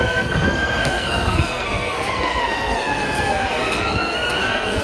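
Emergency vehicle siren wailing in slow sweeps: it peaks about half a second in, falls for about three seconds, then rises again and fades near the end, over a steady low rumble of street traffic.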